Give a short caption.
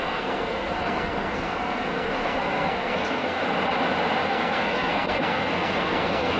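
A train running on the line: a steady rumble that grows slightly louder.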